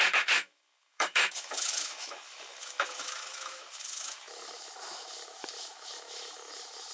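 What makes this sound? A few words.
wood joint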